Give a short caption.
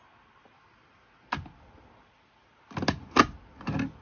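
Home smoke and carbon monoxide alarms giving short, high-pitched chirps, four in all.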